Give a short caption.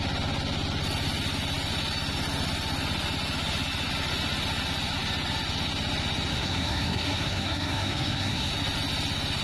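Engine-driven mobile bandsaw mill running steadily while sawing sengon wood, a constant engine drone.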